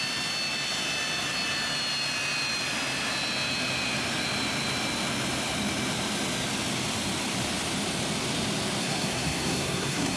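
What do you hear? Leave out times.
Boeing 737-200's Pratt & Whitney JT8D turbofan engines running at taxi power as the jet passes and moves away.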